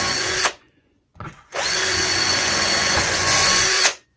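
Cordless drill boring through a white oak and epoxy board through a drilling jig, running steadily with a high whine. It stops under a second in, gives a brief blip, then runs again for about two seconds before stopping.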